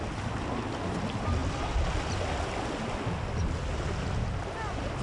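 Small waves washing onto a gravelly shore in a steady hiss, with wind rumbling on the microphone.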